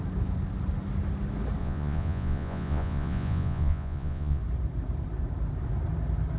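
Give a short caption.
Cabin sound of a 2010 BMW 3 Series being driven hard: a steady engine drone under heavy wind and road rush.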